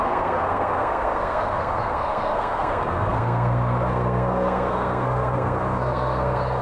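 Outdoor ambience: a steady rushing background noise, with small birds chirping briefly twice. A low steady hum comes in about two and a half seconds in.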